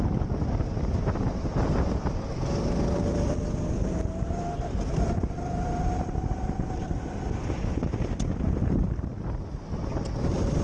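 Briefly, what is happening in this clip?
Go-kart's small petrol engine running flat out from the driver's seat, its pitch climbing in long sweeps as it accelerates down the straights and dropping back into the corners. Heavy wind buffeting on the microphone runs under it.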